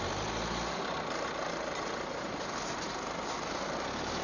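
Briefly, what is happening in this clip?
GAZ Sobol 4x4 van engine working hard in deep forest ruts, its revs rising and falling as the vans try to pull a stuck van free.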